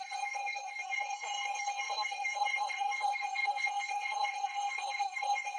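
Weather alert radio sounding a NOAA Weather Radio severe thunderstorm warning. The broadcast's steady 1050 Hz warning alarm tone plays together with the radio's own rapid, shrill beeping, and both cut off near the end.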